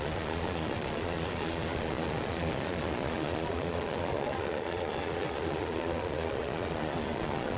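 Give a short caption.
Freight cars of a CSX train rolling past steadily, their steel wheels running on the rails in an even, continuous rumble.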